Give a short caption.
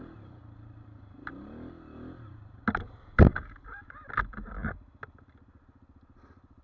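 Dirt bike engine revving up and down while riding.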